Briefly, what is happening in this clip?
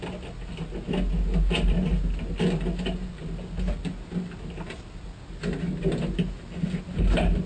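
Handling noise of a Fantastic Fan roof vent being worked into its roof opening by hand: scattered small clicks, rustles and light knocks of the plastic housing and wires.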